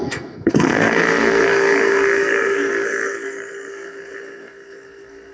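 A Yong Heng high-pressure PCP air compressor switched on with a click and starting up suddenly and loudly, its motor running at a steady pitch. The sound then fades evenly to near silence over a few seconds.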